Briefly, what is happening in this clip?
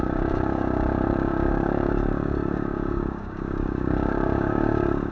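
125cc pit bike engine running under throttle while riding, revving up and easing off again and again.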